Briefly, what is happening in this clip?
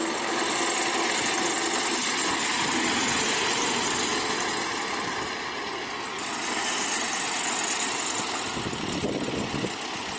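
1923 Dodge Touring's four-cylinder L-head engine running at low speed as the open car drives slowly past and toward the camera, mixed with a steady rushing noise.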